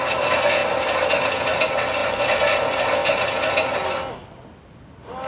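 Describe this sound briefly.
Toy Miele W1 washing machine's drum motor running with a steady whine.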